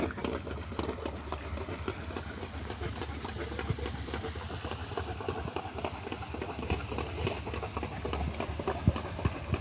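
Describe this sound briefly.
Golgappa puris deep-frying in hot oil in a kadhai.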